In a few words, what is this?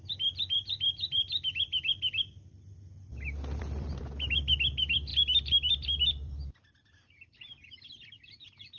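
bulbul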